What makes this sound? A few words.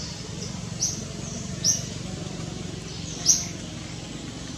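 bird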